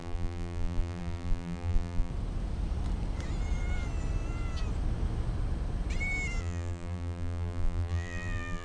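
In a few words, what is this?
cat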